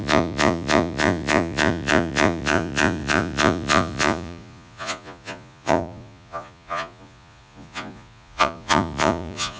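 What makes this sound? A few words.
hammer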